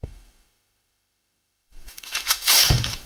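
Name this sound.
butter wrapper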